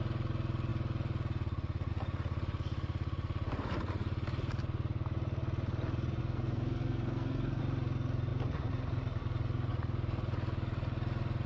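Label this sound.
motorcycle engine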